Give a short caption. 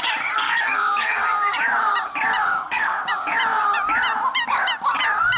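Played-back bird lure recording: a dense, unbroken chorus of many overlapping bird calls, short repeated notes that bend in pitch.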